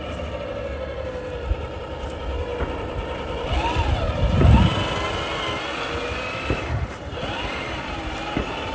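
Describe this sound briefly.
Traxxas TRX-4 High Trail RC crawler's electric motor and geared drivetrain whining, the pitch rising and falling as the throttle is worked.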